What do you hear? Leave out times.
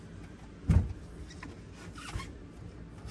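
Upholstered camper dinette cushions being lifted and shifted.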